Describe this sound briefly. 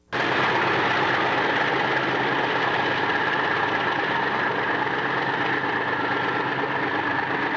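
Conrail diesel-electric locomotives running close by, a loud steady engine rumble.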